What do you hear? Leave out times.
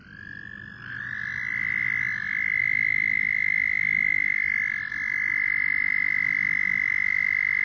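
Frogs calling.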